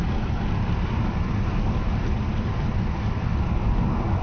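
Steady low rumble of a car driving along an open road, heard from inside the cabin: engine and tyre noise.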